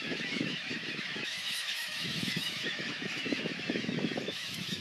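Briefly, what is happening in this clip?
A colony of black-legged kittiwakes calling continuously overhead in a dense, overlapping chorus, with irregular low rumbles underneath.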